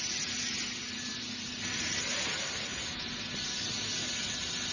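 Finework FW1325-A CNC wood router running and cutting into the board: a steady, loud hiss from the spindle and cutter with a faint steady hum beneath it.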